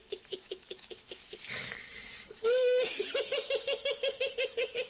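A man laughing uncontrollably in rapid high-pitched pulses, about six a second. About one and a half seconds in he draws a breathy gasp, then lets out a short loud squeal and goes straight back into the fast laughter.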